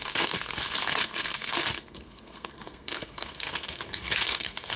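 Foil wrapper of a Panini Prizm basketball card pack crinkling and tearing as it is ripped open, in two bursts of crackling with a short lull about two seconds in.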